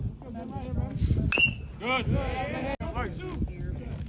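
A single sharp metallic ping of a metal baseball bat hitting a pitched ball, about one and a half seconds in, with a short high ring after it. Voices call out around it.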